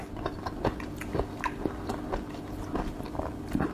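A person chewing a mouthful of Branston Pickle with its crunchy vegetable pieces: a run of small, irregular crunching clicks, a couple slightly louder near the end.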